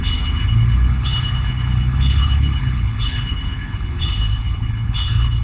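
Diesel engine of a Danish Y-train railbus running with a low rumble, while a bell strikes about once a second over it.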